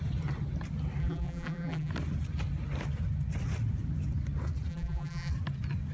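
Gloved hands backfilling a planting hole, scooping and pushing loose soil around a tree's root ball: irregular scrapes and crumbles of earth, over a steady low hum.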